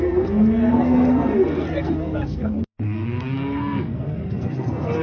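Cattle mooing, several calls overlapping at first. The sound cuts out for a moment about two and a half seconds in, then one falling moo follows, and near the end a long, high-pitched moo begins.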